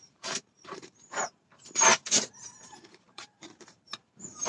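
Someone chewing crispy fish crackers: irregular crunches, the louder ones about two seconds in and near the end.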